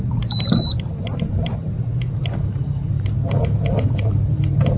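Steady low hum of a boat's electric trolling motor, with short high ticks scattered irregularly through it.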